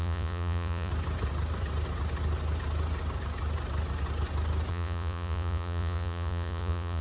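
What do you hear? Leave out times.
Antique farm tractor engines running in a steady low drone.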